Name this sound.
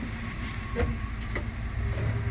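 car engine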